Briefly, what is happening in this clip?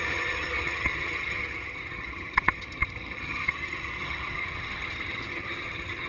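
Honda CRM250 single-cylinder two-stroke dirt bike engine riding a trail.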